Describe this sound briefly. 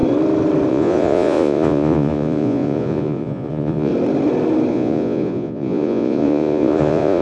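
Simulated engine sound from an Associated ESS-One sound unit on a Tamiya Lunch Box RC truck, played through its small speaker. It revs up and falls back again and again as the truck is driven, over a steady hiss and rattle of the truck rolling on asphalt.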